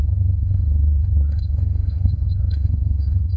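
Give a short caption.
Car engine idling with a steady low hum.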